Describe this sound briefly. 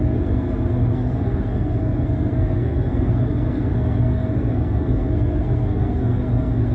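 Passenger train running, heard from inside the carriage.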